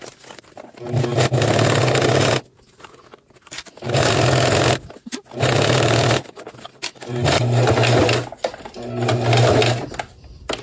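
Home sewing machine stitching through a thick seam of four layers of leather, run in five short bursts with pauses between them. The stop-start running reflects a seam that a home machine may or may not get through.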